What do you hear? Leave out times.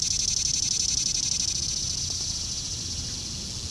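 Cicada singing up close.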